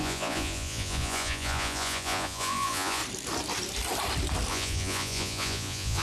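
Irregular knocks, rattles and scrapes of a metal-framed wire-mesh panel being lifted down and moved by hand, with a brief squeak about two and a half seconds in.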